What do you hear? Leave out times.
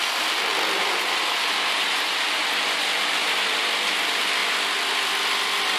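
A fried-snack production line running, with a steady machine hum under a loud, even hiss of fried triangular pellet chips pouring off a conveyor into a hopper.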